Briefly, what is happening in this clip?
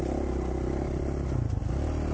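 KTM 450 XC-F single-cylinder four-stroke dirt bike engine, heard from the rider's helmet, running at moderate revs as it is ridden along a trail, the pitch rising and falling constantly with the throttle.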